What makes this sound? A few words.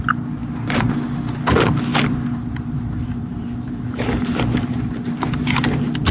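power driver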